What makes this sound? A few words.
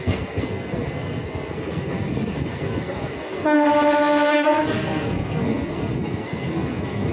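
train horn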